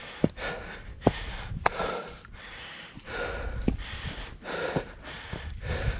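A hiker breathing hard and loud on a steep climb, puffing in and out about once a second. Several sharp thuds of footfalls on the dirt trail come in between, the loudest about one and a half seconds in.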